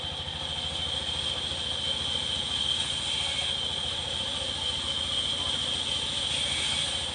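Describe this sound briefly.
Sawmill band saw running with a steady high whine, its blade cutting through a rain tree plank with a hiss.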